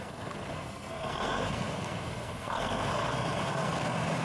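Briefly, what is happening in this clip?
A few knocks.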